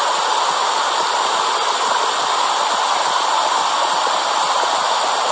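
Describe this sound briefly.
Steady, even whooshing noise of a womb-sound track made to soothe crying and colicky babies, with no heartbeat beats in it.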